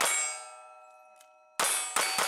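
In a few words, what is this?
steel target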